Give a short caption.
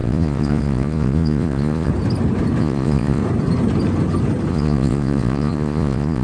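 New Idea corn picker running off a tractor's PTO, a steady mechanical run over the tractor engine with a light rattle of chains and moving parts throughout. The slip clutch, cleared of packed dirt, is no longer tripping: everything is working.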